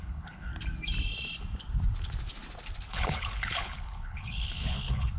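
A single sharp splash in the water just off the boat's bow about three seconds in, the loudest sound here, right after a short run of quickening clicks. A bird gives harsh calls twice, over a low steady rumble.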